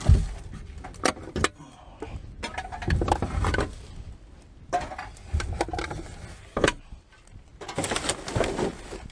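Plastic rubbish bags rustling and crinkling as gloved hands pull and shift them, with a run of sharp knocks and thumps from the bags and the plastic wheelie bin. The heaviest thump comes about half a second in.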